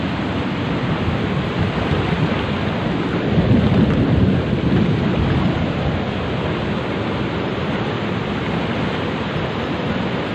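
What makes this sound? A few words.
waterfall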